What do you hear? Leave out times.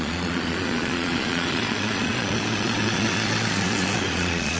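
Road traffic with a bus passing close by: its engine hum grows louder.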